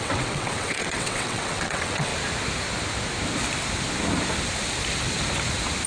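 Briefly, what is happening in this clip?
Scattered clicks and knocks from handling a convertible top's latches and frame, over a steady background rush.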